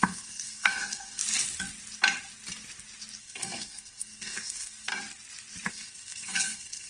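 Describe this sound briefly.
Cubes of firm tofu frying in oil in a pan.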